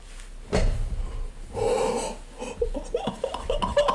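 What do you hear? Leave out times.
A young man laughing hard in a run of quick bursts.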